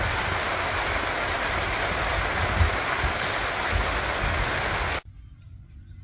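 Steady rain falling on the plastic-sheeted roof of a tent, heard from inside, with a few low thumps mixed in. It cuts off suddenly about four and a half seconds in, leaving faint outdoor quiet.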